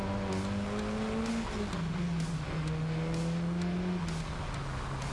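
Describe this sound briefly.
Nissan SR20DET turbocharged 2.0-litre four-cylinder in a 1993 180SX pulling under power.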